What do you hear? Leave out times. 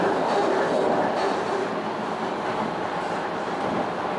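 Cabin noise of a Tokaido Shinkansen train on the move: a steady rumble of wheels and running gear, with brief tones at varying pitches coming and going.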